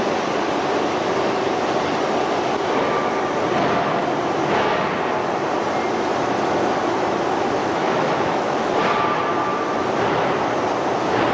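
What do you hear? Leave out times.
Steady, loud roar of forge-shop machinery: an even noise with no clear beat and no distinct hammer blows.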